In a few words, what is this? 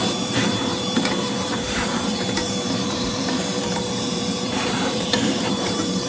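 electric motor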